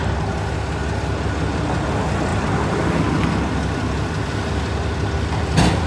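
A truck engine idling with a steady low rumble, with one sharp click near the end.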